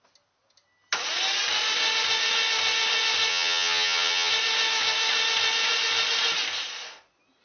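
Starter motor cranking a Subaru EJ20 flat-four for about six seconds with its spark plugs out for a compression test: a steady whine with a faint low pulse about twice a second, starting abruptly about a second in and winding down near the end. The engine spins over with no compression on the cylinder being tested.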